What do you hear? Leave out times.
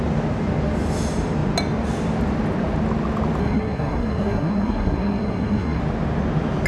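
Brewed coffee poured from a glass server into a ceramic cup, with a few light clinks of glass against the cup, over a steady low rumble.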